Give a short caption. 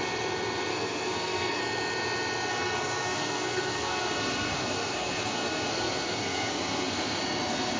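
Solar Saturn 750 kW liquid-fuelled gas turbine generator set running on a load bank: a loud, steady jet-like rush with several high, steady whining tones over it.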